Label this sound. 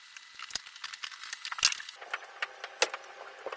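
pointe shoes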